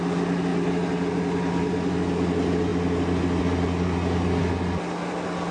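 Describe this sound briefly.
New Holland tractor engine running steadily under load, pulling a mounted in-row weeder through the crop.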